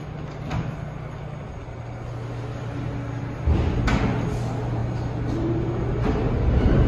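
New York City subway train on the station tracks: a steady low hum builds into a louder rumble about three and a half seconds in, with a few sharp clicks and knocks and a motor whine rising in pitch near the end.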